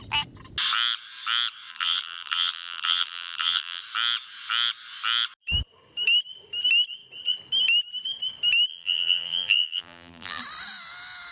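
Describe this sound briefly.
A string of different frogs calling, one after another.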